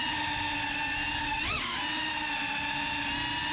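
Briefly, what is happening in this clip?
Motors and ducted propellers of a GEPRC Cinelog 35 cinewhoop drone whining steadily in flight, picked up by the onboard camera.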